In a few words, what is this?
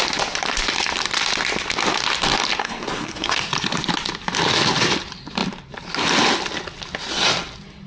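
snack bag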